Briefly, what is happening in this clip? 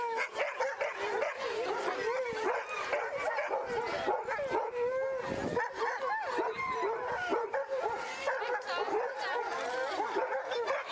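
Many vizslas on leads barking and whining together, with people talking among them.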